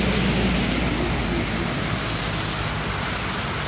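Heavy rain pouring down, with the low rumble of a semi-trailer truck's engine and its tyres on the wet road, slowly fading as it moves away.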